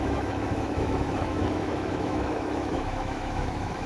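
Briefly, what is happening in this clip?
Motorcycle engine running steadily while the bike is ridden, heard from the rider's seat with wind rushing over the microphone.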